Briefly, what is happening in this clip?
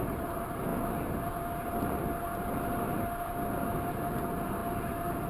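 Raleigh Talus 29er mountain bike rolling along a paved trail: a steady rumble of tyres and wind, with a constant thin whine over it.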